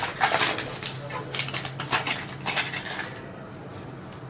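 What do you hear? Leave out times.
Power-supply cables being bundled and tied off with a wire twist tie.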